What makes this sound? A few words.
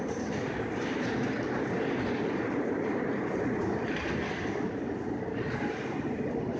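rumble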